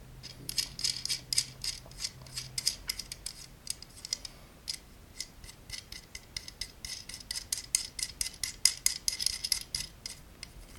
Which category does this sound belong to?
Soundscapes > Indoors